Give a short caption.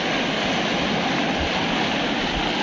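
Sea surf breaking and washing over a rocky shore, a steady rush of water.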